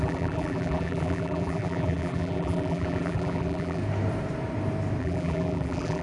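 Steady low hum and hiss of a large building's interior ambience, with a faint steady tone running through it.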